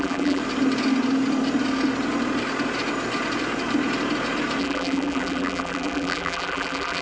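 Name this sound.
metal lathe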